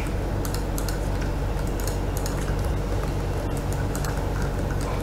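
Scattered light clicks of a computer keyboard and mouse, irregular and faint, over a steady low hum.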